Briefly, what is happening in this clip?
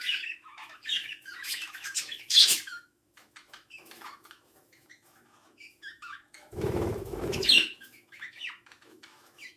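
Small pet parrots chirping and chattering in short, irregular high calls.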